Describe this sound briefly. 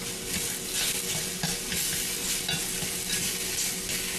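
Sliced shiitake mushrooms sizzling in hot oil in a saucepan as they are stirred.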